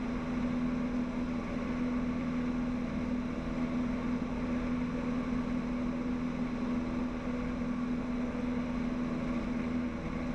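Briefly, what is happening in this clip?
Cessna 152's four-cylinder Lycoming O-235 engine and propeller running at a steady pitch in flight, heard inside the cabin as a constant drone.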